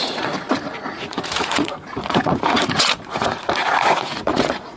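Foil trading-card packs crinkling and rustling as they are pulled out of a cardboard hobby box and stacked on a table, with irregular light taps and clicks.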